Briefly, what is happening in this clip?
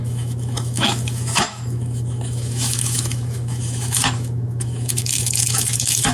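Upright vacuum cleaner running over carpet with a steady low hum, picking up debris that crackles and rattles irregularly through the nozzle.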